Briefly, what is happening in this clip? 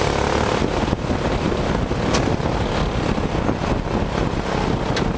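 Go-kart engine running hard while the kart is driven at speed, heard from the driver's seat.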